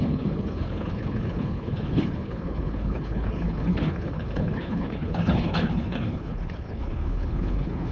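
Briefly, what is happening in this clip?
Farm tractor's diesel engine running as it tows a soil trailer.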